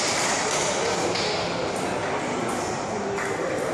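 Table tennis ball clicking: a string of light, irregularly spaced hits and bounces of the celluloid ball on the table and paddles, over steady chatter from spectators in a large hall.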